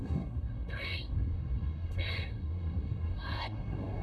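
Three short animal calls about a second and a quarter apart, each rising then falling in pitch, over a low steady rumble.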